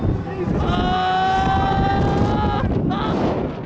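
A rider's long, high scream held for about two seconds, starting about a second in, on a fast-rotating fairground thrill ride, with air rushing over the microphone.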